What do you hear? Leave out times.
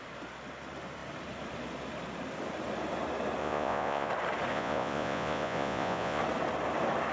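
Nissan Navara pickup wading through a shallow river in first gear and four-wheel drive: engine running and water splashing around its tyres. The sound grows steadily louder as the truck comes closer.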